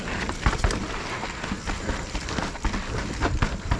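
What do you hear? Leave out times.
A 2022 Specialized Stumpjumper Evo Pro mountain bike riding over a rough trail: a steady rushing noise with frequent sharp clicks and knocks as it rattles over bumps.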